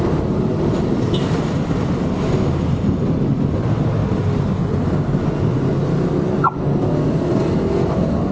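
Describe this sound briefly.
Motorcycle riding on the road.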